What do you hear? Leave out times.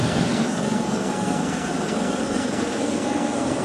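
Fire rescue helicopters flying past, a steady mix of turbine and rotor noise.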